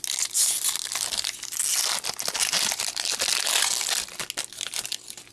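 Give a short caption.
Foil wrapper of a Topps Chrome basketball card pack being torn open and crinkled by hand. A few light clicks come first.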